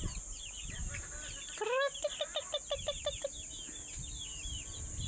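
A chicken lets out a rising call and then a rapid run of about eight clucks, roughly five a second, about one and a half seconds in. Faint high chirping and a constant high hiss run underneath.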